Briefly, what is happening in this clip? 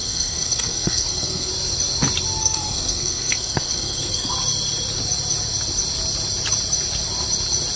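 Steady chorus of crickets and other forest insects, a continuous high-pitched buzz, with faint scattered clicks and taps.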